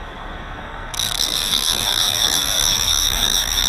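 River current running, and about a second in a loud, steady high-pitched buzz starts abruptly and holds.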